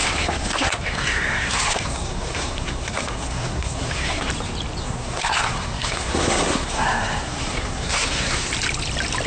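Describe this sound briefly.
River water splashing and trickling.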